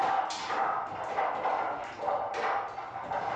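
A bear vocalizing in a string of short, irregular calls.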